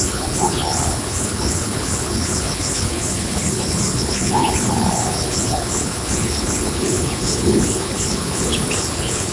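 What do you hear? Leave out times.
Insects chirping in a steady, high-pitched pulsing rhythm over a faint low background hum, with a few faint bird calls.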